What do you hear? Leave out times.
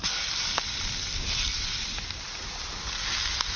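Food sizzling in a hot 24 cm iron frying pan over a wood fire.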